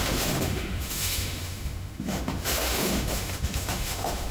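Rustling and crinkling of a plastic-lined cardboard box being handled and emptied, in several uneven swells, with a short knock near the end.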